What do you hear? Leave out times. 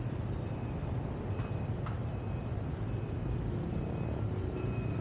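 Steady city street traffic noise from motorbikes and cars.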